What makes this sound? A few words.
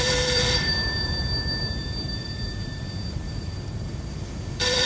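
telephone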